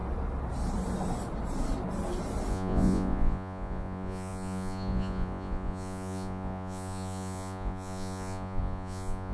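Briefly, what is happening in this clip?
Aerosol spray-paint can hissing in many short bursts.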